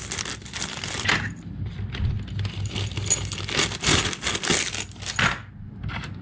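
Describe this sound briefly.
Plastic hardware bag crinkling as it is handled and opened, with a few sharp clicks as small metal lock nuts are tipped out of it.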